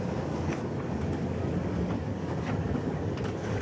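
Open wooden cars of the Sóller electric tram rolling past close by: a steady rumble of steel wheels on the rails, with a few clicks from the track.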